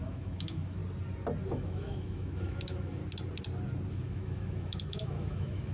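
Automatic transmission solenoids on a valve body clicking as wires from a 12-volt car battery are touched to them: about seven sharp clicks, some in quick pairs, over a steady low hum.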